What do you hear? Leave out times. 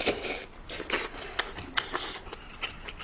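Close-up eating sounds: a mouthful of kimchi stew slurped in and chewed, with a few sharp clicks.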